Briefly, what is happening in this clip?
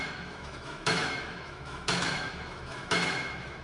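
Hand-cranked wooden model of a Leonardo da Vinci cam-driven trip hammer.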